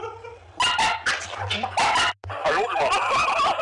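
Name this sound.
dog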